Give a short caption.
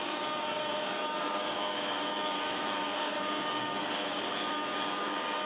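Two spindle shapers, an SCMI T130 among them, running with power feeders driving planks past the cutters: a loud, steady machine noise with a few steady tones in it.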